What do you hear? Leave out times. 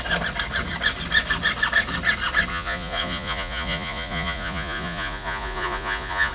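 Jeweller's saw cutting a thin metal sheet on a wooden bench pin: rapid back-and-forth strokes of the fine blade, rasping with a squeal. The sawing breaks off briefly a few times.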